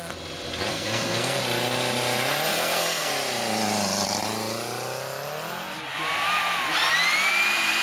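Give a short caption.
Competition cars' engines revving hard up a hill climb, the pitch climbing and dropping again and again as the drivers shift gear and brake for the bends. Several cars pass one after another.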